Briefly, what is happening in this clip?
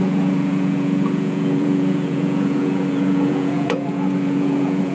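A steady machine hum with several low tones runs throughout.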